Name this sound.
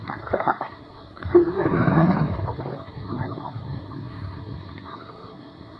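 water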